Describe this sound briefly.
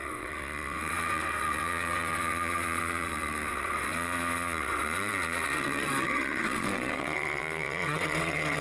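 Honda 250 motocross bike engines running.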